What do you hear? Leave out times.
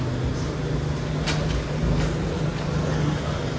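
Town-centre street ambience.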